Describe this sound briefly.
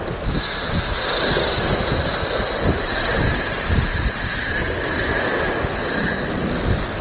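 Wind gusting on the microphone over surf washing against shore rocks.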